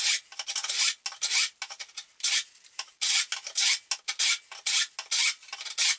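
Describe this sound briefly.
Hand tool shaving or scraping along the edge of a wooden board: a run of short, quick strokes.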